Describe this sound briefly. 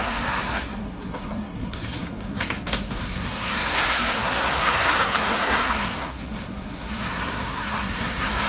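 Long-handled bull float sliding over freshly poured wet concrete, a scraping swish that swells and fades with each push and pull, about six strokes in half a minute.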